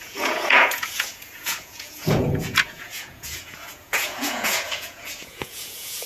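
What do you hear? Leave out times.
Household handling noises.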